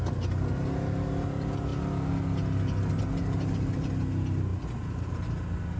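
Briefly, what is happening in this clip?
Off-road race truck's engine running hard, heard from inside the cab.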